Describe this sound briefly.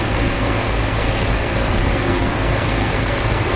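Water gushing from large irrigation pump outlet pipes into a concrete canal.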